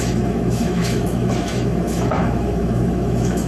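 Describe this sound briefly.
Light knocks and clicks of things being handled in a kitchen.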